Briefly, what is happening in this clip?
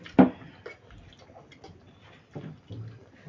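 Close-up eating sounds of instant noodles being slurped and chewed.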